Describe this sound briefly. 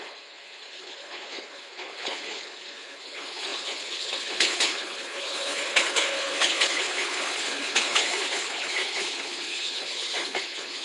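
JNR 443 series electric test car KuMoYa 443 running past on the freight-terminal tracks.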